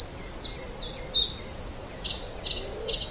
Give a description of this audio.
I'm no birder but I think that this is a Chiff Chaff enjoying the sunshine at the height of Spring, during the Covid-19 Lockdown in Norfolk in the UK. Recording made by sound artist Ali Houiellebecq.